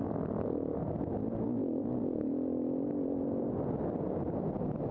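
Engine of a KTM 350 Six Days enduro motorcycle, a single-cylinder four-stroke, running under throttle as the bike is ridden. Its pitch shifts early on, holds steady for a second or so around the middle, then changes again.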